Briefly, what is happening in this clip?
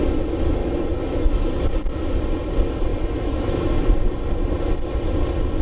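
Boeing 747-8F freighter's four GEnx jet engines running at taxi power as the aircraft rolls slowly along the taxiway: a steady, loud jet rumble layered with many held whining tones.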